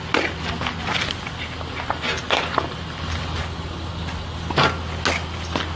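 Several sharp pops of softballs smacking into a catcher's mitt, a second or two apart, over a steady low background hum.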